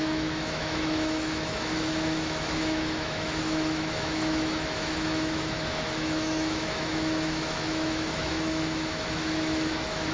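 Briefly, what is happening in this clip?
Electric motor and propeller of an FPV model aircraft running at constant power in flight.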